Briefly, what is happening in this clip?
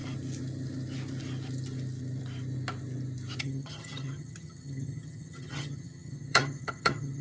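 Slotted spoon stirring tomato juice and onion in a nonstick pot, with a few light knocks of the spoon against the pot, the two loudest close together late on. A steady low hum runs underneath.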